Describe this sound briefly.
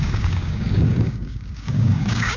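Skateboard wheels rumbling on concrete, with several sharp clacks and slaps of the board against the ground and a concrete box.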